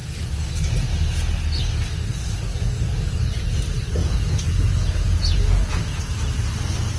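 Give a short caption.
Outdoor ambience: a steady low rumble, with a few short, high chirps scattered through.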